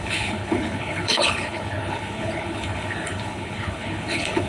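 A steel ladle stirring thin semolina batter in a glass bowl, with one sharp clink about one and a half seconds in and a few lighter knocks of the ladle against the bowl.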